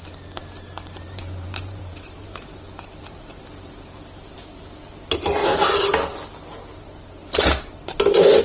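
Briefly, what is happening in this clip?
Plastic spatula scraping against a nonstick frying pan as it is slid under a flatbread and flips it, in several short bursts of rubbing with quiet gaps between.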